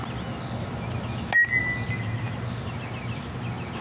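A single sharp crack of a bat hitting a baseball about one and a half seconds in, with a brief metallic ring after it, typical of an aluminium bat hitting ground balls in infield practice.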